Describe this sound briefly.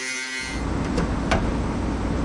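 Angle grinder with a cut-off wheel slicing through the truck's sheet-metal side wall.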